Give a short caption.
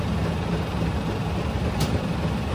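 Conveyor bread oven and its machinery running with a steady hum and rush.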